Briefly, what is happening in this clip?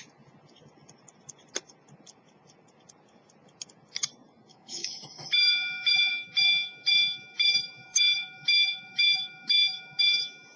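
Antique Swiss quarter-repeater pocket watch with a gun-metal case striking on its gong. A few small handling clicks come first.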